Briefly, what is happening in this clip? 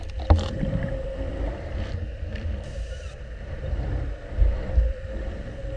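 Canal water moving around the submerged canvas, with a constant low rumble and a faint steady drone.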